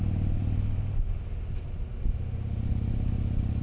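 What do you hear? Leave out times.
Touring motorcycle engine running steadily while riding along the road.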